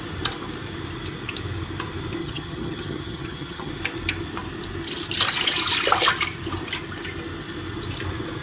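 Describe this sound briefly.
Light scattered clicks of a spoon stirring a pot of thick tomato curry over a steady low hum.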